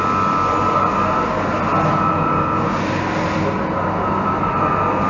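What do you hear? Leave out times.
Steady running noise of machine-shop machinery.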